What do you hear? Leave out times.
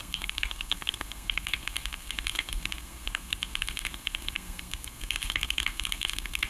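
Fast continuous typing on a Portico mechanical keyboard fitted with lubed and filmed Everglide Water King linear switches and ePBT keycaps, with no silicone dampening in the case: a steady stream of keystrokes that eases off a little in places.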